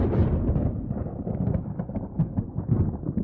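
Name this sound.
rumble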